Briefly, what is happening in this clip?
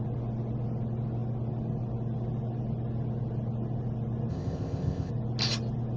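A steady low electrical hum in the room.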